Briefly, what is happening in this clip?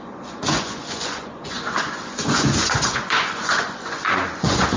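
Large cardboard box being handled.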